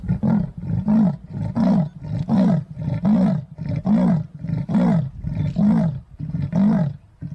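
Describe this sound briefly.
Leopard giving its sawing call.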